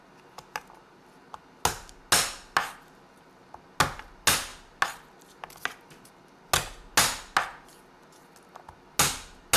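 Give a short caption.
A chef's knife crushing garlic cloves against a wooden cutting board.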